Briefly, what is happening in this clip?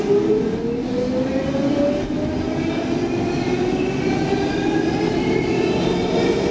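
Stockholm Metro C14 train heard from inside the car, pulling away from a station.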